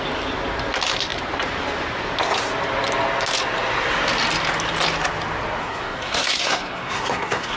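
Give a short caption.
Small black cylindrical lottery tokens clicking and clacking against each other and the tabletop as they are taken by hand from a cloth bag and set down in a pile, in irregular scattered clicks.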